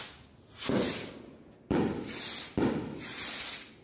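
Small sky rockets (kwitis) launching one after another: each goes off with a sharp crack and a rushing hiss that fades over about a second. There are three in quick succession about one, two and three seconds in.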